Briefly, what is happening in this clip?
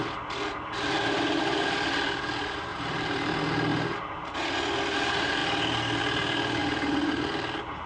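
Carbide turning tool cutting into a spinning wooden blank on a Laguna Revo 12/16 lathe, hollowing out a centre hole.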